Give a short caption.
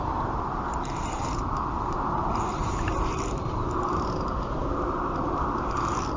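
Quantum Accurist spinning reel being cranked steadily, its gears giving a continuous whir with scattered light ticks, as a hooked trout is reeled in.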